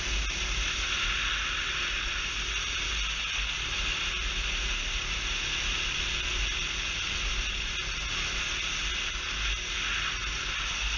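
Go-kart engine running steadily at speed as the Sodi kart laps the track, heard onboard under heavy wind rush on the microphone. The level eases slightly near the end.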